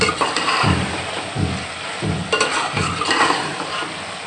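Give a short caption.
Metal spoon scraping and stirring chicken pieces sizzling in oil with ginger-garlic, turmeric and green chilli in a metal pot: the bhuna stage of frying the masala. There is a steady sizzle under repeated scrapes of the spoon on the pot.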